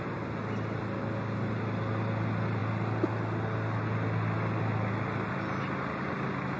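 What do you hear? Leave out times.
Steady low motor hum with a broad even hiss, like distant road traffic; the hum fades and returns a few times.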